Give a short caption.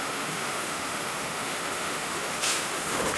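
Aerosol can of black Rust-Oleum spray paint hissing in long, steady sprays.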